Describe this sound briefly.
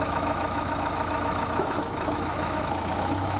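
An engine-like motor running steadily.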